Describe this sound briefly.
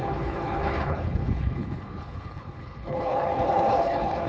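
Florida East Coast Railway locomotive horn blowing two long blasts, several notes sounding together.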